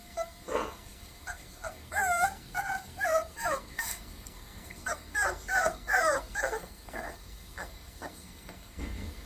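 Bulloxer puppy (bulldog and boxer mix) whimpering: two runs of short, high whines that bend in pitch, the first starting about one and a half seconds in and the second about four and a half seconds in.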